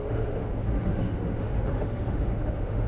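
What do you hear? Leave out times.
JR 415-series electric multiple unit running, heard from inside the passenger car: a steady rumble of wheels on rail over a steady low hum, with scattered rail-joint clicks.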